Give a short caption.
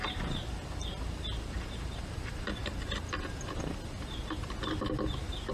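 Small wild songbirds at a garden feeder: faint runs of quick, high chirps, with scattered taps and rustles from birds landing and pecking at seed.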